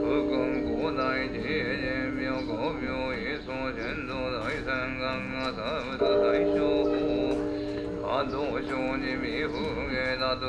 Osaka, Tennōji district, Shitennoji Temple area - chanting + bell
chanting in great unison with the shrine bell. voice recorded from a speaker outside of the building.
31 March 2013, ~12:00